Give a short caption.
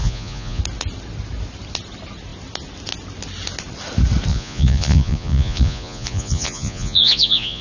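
Small wood campfire crackling with frequent sharp pops, while a small bird chirps a few times.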